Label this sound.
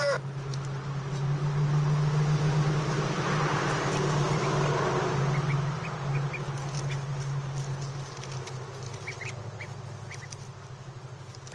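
rooster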